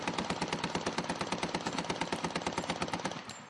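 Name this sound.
gunfire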